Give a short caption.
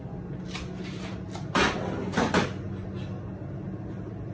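A heavy cooking pan set down on the stovetop.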